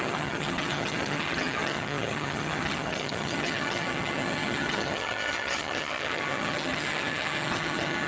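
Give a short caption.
Freight train of tank wagons rolling past close by, its wheels clattering over the rails in a continuous loud rumble.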